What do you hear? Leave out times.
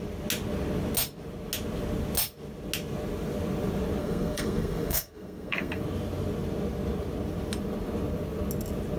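Hand hammer striking a steel top die on hot steel, sharp metal-on-metal clanks as the bolt's end is forged into a Phillips-head screwdriver tip.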